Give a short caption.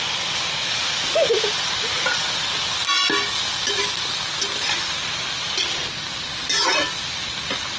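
Chopped vegetables sizzling in a hot metal wok while a spatula stirs them, scraping and tapping on the pan.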